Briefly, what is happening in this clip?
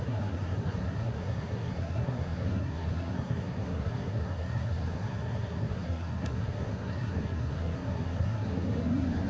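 Steady low rumble inside the cabin of a 2023 Range Rover standing with its engine idling.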